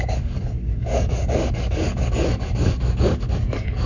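Graphite pencil sketching on paper: short, repeated scratchy strokes, about three a second, as lines are drawn and extended.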